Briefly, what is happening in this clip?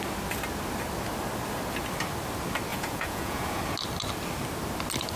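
Handling noise from a metal pan being set on a small folding tripod stand and other camp gear being moved.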